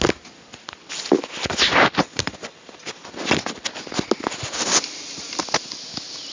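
Handling noise from a miniature telescope held against a phone: irregular clicks, knocks and rustles as the telescope and fingers rub and tap against the phone near its microphone.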